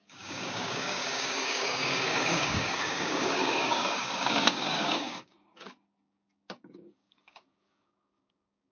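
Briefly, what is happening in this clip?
Tri-ang model train running on the track.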